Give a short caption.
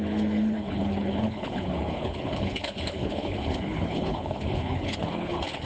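Volvo 240 Group H rally car's engine run hard, heard from inside the cockpit. Its pitch climbs, holds and drops again and again as the car is driven flat out on a gravel stage.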